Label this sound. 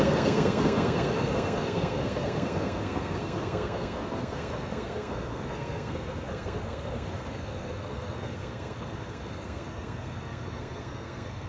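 passenger train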